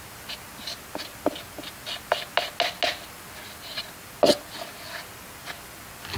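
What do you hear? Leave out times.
Metal spoon scraping and tapping inside a plastic tub of cornstarch while scooping the powder into a small bowl: faint, scattered scrapes and clicks.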